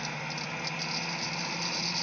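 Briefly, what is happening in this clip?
Ford V10 engine running with a fast, light rattling tick from its six-rib serpentine belt flapping and twisting between the alternator and power steering pulleys. It sounds like spark knock or pinging, but it is belt flap, which an added idler pulley cures.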